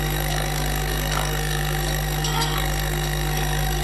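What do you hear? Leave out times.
Steady electrical hum, even and unchanging, with faint crowd voices underneath.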